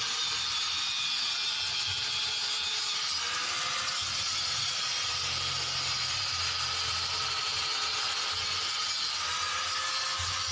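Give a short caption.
A power tool running continuously with a steady, high whirring noise.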